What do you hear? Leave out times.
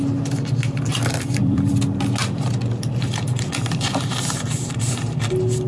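Plastic binder sleeves and cards rustling and crinkling as postcards are handled and slid into the pages, with scattered sharp clicks and taps.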